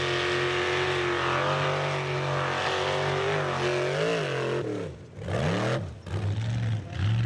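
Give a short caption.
Formula Offroad tube buggies' engines revving hard on a steep dirt hill climb. The pitch swings up and down with repeated throttle blips, and the sound drops away briefly a few times as the throttle is lifted.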